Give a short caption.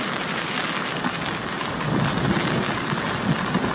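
Steady rain patter.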